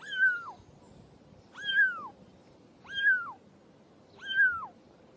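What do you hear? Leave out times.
Kitten meowing over and over.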